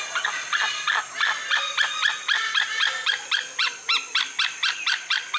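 White-bellied sea eagle calling: a fast, even series of short notes, about four a second, getting louder about a second in.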